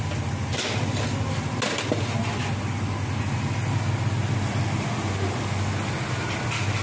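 A steady low engine rumble with an even hiss over it and a couple of sharp clicks near the start.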